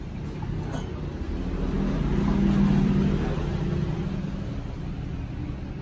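Road traffic rumble, with a motor vehicle passing close by, loudest about two and a half seconds in.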